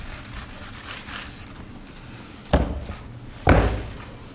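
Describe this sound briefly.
A pen scratching across paper as a document is signed, with paper rubbing.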